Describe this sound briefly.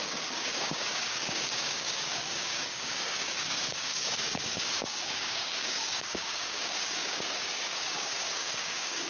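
Water running and dripping: a steady rain-like hiss with sharp drips falling at irregular intervals.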